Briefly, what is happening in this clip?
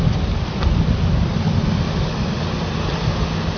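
Small sea waves washing in over a flat rocky shore shelf, a steady surf with a heavy low rumble underneath.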